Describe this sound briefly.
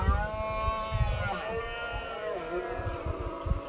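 Red deer stags roaring in the rut.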